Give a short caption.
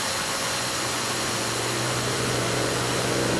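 Corded 120-volt electric drill running steadily as its bit bores into the metal lock cylinder of a coin-op vending machine.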